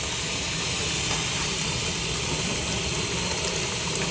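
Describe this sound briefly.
Hot water and melted beeswax draining out of a wax-rendering kettle through the slumgum and filter screen into a bucket: a steady hiss with a watery trickle, with a few light clicks of the pliers on the screen.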